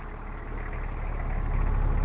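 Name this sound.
SUV engine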